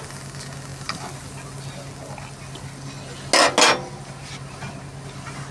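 Metal spatula striking a metal kadai twice, two sharp clinks about a quarter second apart a little over halfway through, with a few faint ticks of the utensil before, over a faint steady hum.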